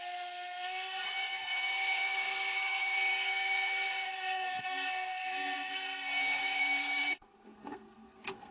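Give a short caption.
A power saw mounted under a table runs with a steady high whine, its pitch dipping now and then as a wooden strip is fed through the blade.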